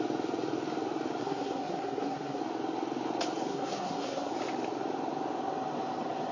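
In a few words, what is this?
vehicle engine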